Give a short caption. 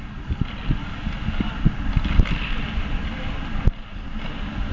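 Ice hockey game heard from rinkside: sharp clacks of sticks and puck, and knocks on the boards, over a low rumble.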